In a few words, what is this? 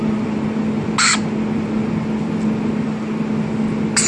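lorikeet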